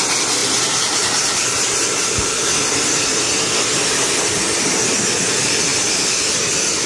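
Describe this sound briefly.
Dog dryer (forced-air blower) running steadily, blowing air over a horse's coat: a loud, even rush of air with a faint steady whine.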